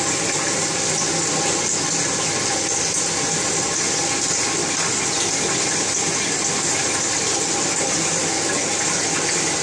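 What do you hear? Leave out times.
Steady rush of water circulating through a large aquarium's sump filtration, with a faint steady hum.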